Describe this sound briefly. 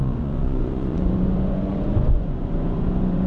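BMW X4 30d's 3.0-litre straight-six turbodiesel heard from inside the cabin over steady tyre and road rumble.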